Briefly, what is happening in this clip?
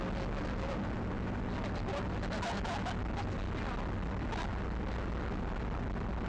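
Monster truck engine running steadily as the truck is driven, loud and heard from inside the cab.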